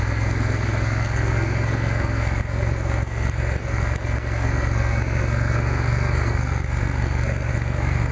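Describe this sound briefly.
Motorcycle riding at a steady cruising speed: an even engine drone with rushing wind and road noise, no change in pitch.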